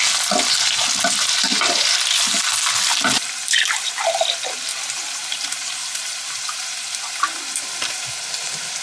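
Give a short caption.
Garlic cloves and sliced green chili sizzling in oil in a frying pan, with a wooden spoon stirring and knocking against the pan.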